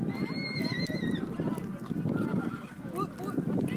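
A horse whinnying: one high, steady call of about a second that drops slightly as it ends, over rumbling wind noise on the microphone.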